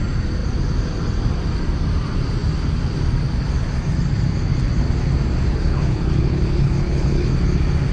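Steady low outdoor rumble with no distinct events, along with a faint, steady high-pitched drone.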